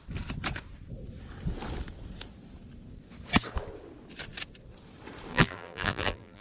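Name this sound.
shotgun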